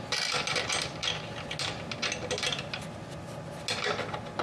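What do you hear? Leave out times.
Small metal clicks and clinks in several short clusters as a steel safety washer and axle nut are fitted by hand onto a scooter's front wheel axle.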